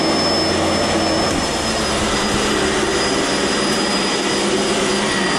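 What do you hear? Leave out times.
Sanitaire SC679J commercial upright vacuum cleaner switched on.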